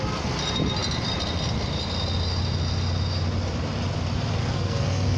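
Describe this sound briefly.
Road traffic: engines rumbling and vehicles passing close, with short horn honks now and then.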